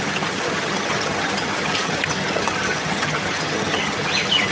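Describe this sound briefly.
Light rain falling steadily on leaves and standing water, a constant hiss.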